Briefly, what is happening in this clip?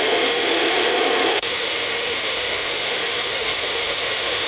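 Homemade turbojet built from a Warner-Ishi IHI turbocharger, running on gaseous propane.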